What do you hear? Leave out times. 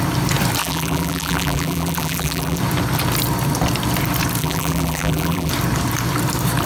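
Gloved hands rubbing and turning raw pork ham in vinegar and flour in a plastic tub: soft wet slapping and small wet clicks.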